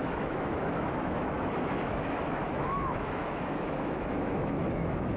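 Ocean surf washing onto a beach, a steady rushing wash with wind buffeting the microphone.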